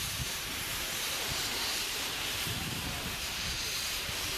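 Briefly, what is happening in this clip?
Steam locomotive letting off steam: a loud, steady hiss throughout, with faint crowd chatter underneath.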